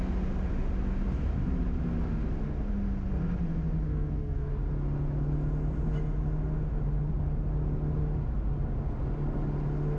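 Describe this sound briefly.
Turbocharged four-cylinder engine of a 2020 Honda Civic Si fitted with a 27Won W2 turbo, heard from inside the cabin while driven on a race track: the engine note climbs and drops several times as the car speeds up and slows, over a steady low road and tyre rumble.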